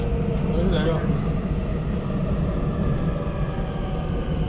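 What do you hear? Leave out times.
Seoul Metro Line 5 train running, heard from inside the carriage.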